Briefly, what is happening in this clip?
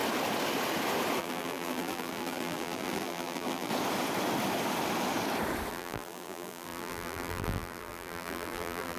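River water rushing and churning over shallow rapids, a steady loud rush close to the water.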